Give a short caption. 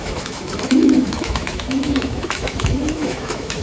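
Domestic pigeons cooing faintly: about five short, low coos spread through, with a few light ticks.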